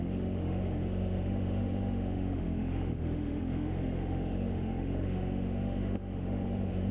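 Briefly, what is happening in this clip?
ATV engine running loud and steady while riding, its pitch rising and falling with the throttle.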